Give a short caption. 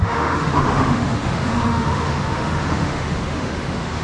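Steady rush of road traffic noise.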